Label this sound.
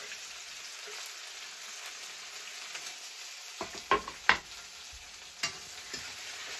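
frying food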